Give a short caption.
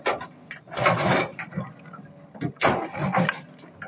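Doosan DX225 excavator's steel bucket scraping and scooping broken rock.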